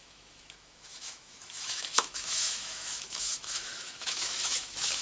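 Cardstock rustling and scraping as a layered paper card front is handled and pressed down on the work mat, starting about a second in, with one sharp tap about two seconds in.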